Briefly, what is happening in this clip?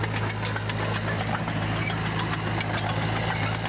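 Bulldozer's diesel engine running steadily with metallic rattling throughout.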